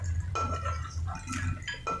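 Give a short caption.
Spatula scraping crisp roasted makhana (puffed lotus seeds) out of a non-stick pan, the light puffs rattling and tumbling into a bowl in a run of irregular scrapes and clinks.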